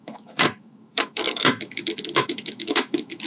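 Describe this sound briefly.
Small magnetic balls snapping together, in quick runs of sharp clicks as pieces are pressed into place.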